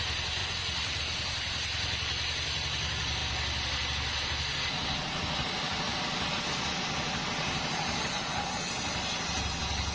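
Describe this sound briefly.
Band sawmill running, with a steady low engine-like drone under a hiss from the blade.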